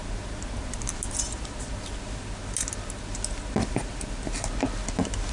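Small metallic clicks and ticks from picking a small brass Regia padlock with a pick and tension wrench, then a handful of sharper knocks and clinks about two and a half to four and a half seconds in as the padlock is handled among the other brass locks.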